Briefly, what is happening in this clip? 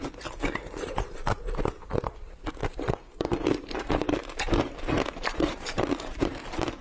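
Hard ice chunks crunched and chewed in the mouth, close to a clip-on microphone: a rapid, unbroken stream of sharp cracking crunches.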